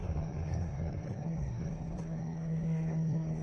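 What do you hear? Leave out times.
Steady road traffic noise: a constant low hum over a low rushing haze. Over it, insects such as crickets trill in one thin, high, unbroken tone.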